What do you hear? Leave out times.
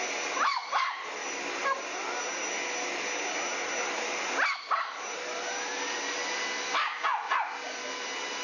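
Vacuum cleaner running steadily with its motor whine.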